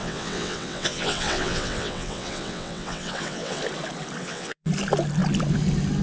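Water splashing and trickling from paddle strokes beside a stand-up paddleboard, with wind on the microphone. The sound cuts out for an instant about four seconds in, and after that a steady low hum joins.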